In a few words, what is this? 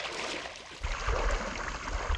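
water splashing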